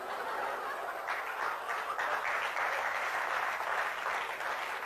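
Audience applauding: a dense patter of many hands clapping that starts at once and holds steady.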